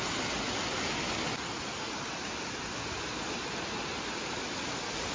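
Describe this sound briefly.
Swollen, silt-laden mountain river in spate.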